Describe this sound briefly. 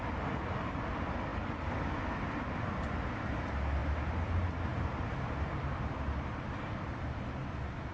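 Neoplan coach's diesel engine idling as a steady low rumble, mixed with street noise. It starts abruptly a moment in.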